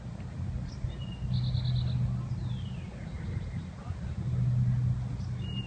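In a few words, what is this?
bird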